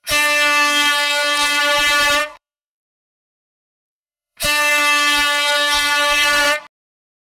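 Air horn sounding two loud, steady blasts of about two seconds each, a couple of seconds apart.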